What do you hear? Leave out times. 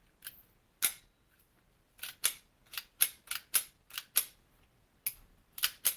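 Phoenix Arms HP22A .22 LR pistol's slide being worked by hand, a string of sharp metallic clicks, many in quick pairs, as the freshly reassembled action with its new recoil spring is cycled over and over. The slide runs a little rough, with a slight hang-up.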